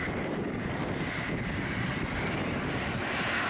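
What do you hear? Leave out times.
Twin-engine wide-body jet airliner on final approach with landing gear down, its engine noise passing low overhead. A faint whine sits in the early part.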